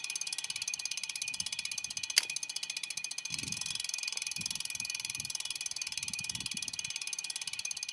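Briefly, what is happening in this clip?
Bicycle rear-hub freewheel ticking rapidly and evenly as the bike coasts, over a low uneven rumble of wind or road.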